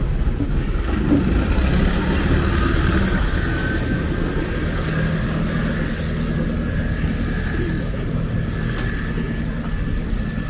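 An engine running steadily with a low hum, and a faint high steady tone over most of it.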